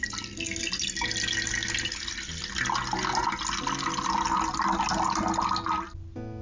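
Water pouring in a thin stream into an empty hammered metal pot, splashing and bubbling on the metal bottom, stopping abruptly about five and a half seconds in.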